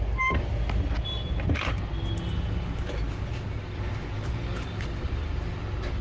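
A steady low background rumble, over which a metal craft knife picking at a laptop keyboard's key mount gives a few light clicks and one sharper tap about one and a half seconds in.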